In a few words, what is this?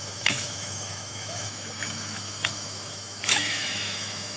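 clicks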